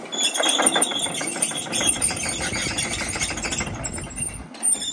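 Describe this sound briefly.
Volvo EC140 crawler excavator running.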